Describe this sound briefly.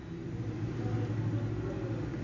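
Steady low mechanical hum, with a few faint light ticks.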